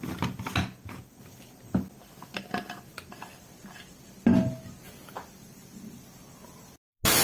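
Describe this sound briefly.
Water poured into a stainless steel vacuum flask, the pitch of the filling rising steadily as the flask fills.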